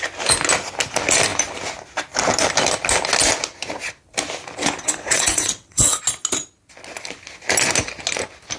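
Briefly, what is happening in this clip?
Steel hand tools (open-end spanners, pliers, a tubular spark-plug spanner) clinking and clattering against each other as they are handled and set down on a cloth, in scattered bursts.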